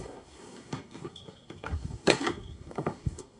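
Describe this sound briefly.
Hard plastic toy pieces clacking and knocking irregularly as a baby handles and drops them on a foam mat.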